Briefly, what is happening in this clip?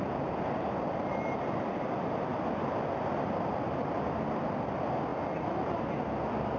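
Steady, even background rumble of vehicle traffic.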